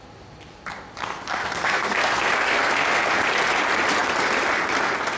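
Snooker audience applauding a shot: the clapping starts about half a second in, swells quickly, holds, then dies away near the end.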